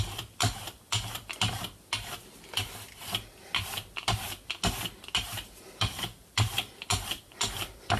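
Rubber brayer rolled back and forth over a gel printing plate, spreading a thin layer of yellow paint. The tacky roller gives a sharp click at about two a second.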